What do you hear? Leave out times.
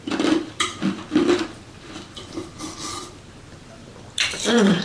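Close-miked drinking of ice water: gulps and swallows in several bouts, with wet mouth clicks and knocks from the cup.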